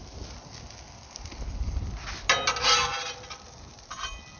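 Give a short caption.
Butter, brioche bread and onions sizzling quietly on a hot steel Blackstone flat-top griddle, broken by several short, sharp scrapes and clacks of a metal spatula on the griddle top as the bread is moved.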